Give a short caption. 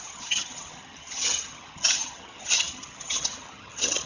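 Footsteps crunching through dry leaf litter, twigs and undergrowth at a steady walking pace.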